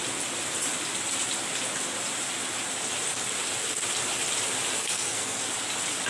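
Shallots frying in oil in a clay pot, a steady sizzling hiss with a few faint clicks.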